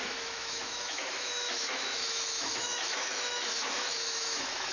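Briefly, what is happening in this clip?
A single-plate hydraulic play detector working under a car's front wheel.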